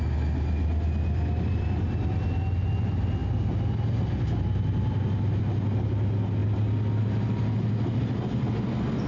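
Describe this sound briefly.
NIR 111 Class diesel-electric locomotive with an EMD 12-cylinder two-stroke engine hauling a ballast train past.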